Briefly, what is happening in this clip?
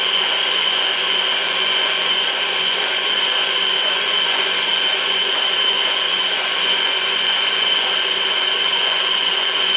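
Kenmore Elite Ovation stand mixer motor running, a steady high whine as it beats pound-cake batter.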